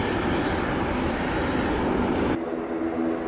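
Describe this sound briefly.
Boeing 737 jet engines at high power as the airliner rolls along the runway, a loud steady roar.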